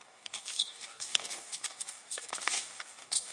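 Players' footsteps and shoe scuffs on a concrete court, mixed with irregular sharp taps from a soccer ball being kicked and dribbled. A couple of brief high squeaks come about half a second in and again later.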